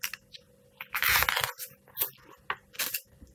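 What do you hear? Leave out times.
Glossy pages of a hardcover comic book being turned by hand, the paper swishing and crinkling in several short bursts with quiet gaps between them.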